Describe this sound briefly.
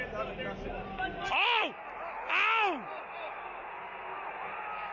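Men yelling at a baseball game: a few short shouts.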